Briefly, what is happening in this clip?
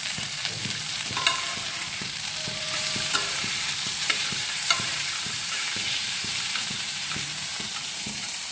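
Onions, tomatoes and cashews sizzling in oil in a steel pan, with a steady hiss, stirred with a metal spatula that scrapes and clinks against the pan now and then.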